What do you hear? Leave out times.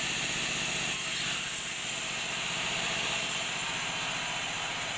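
Bandsaw running steadily and cutting along a length of teak as the piece is fed through, a continuous loud mechanical whir with a high whine over it.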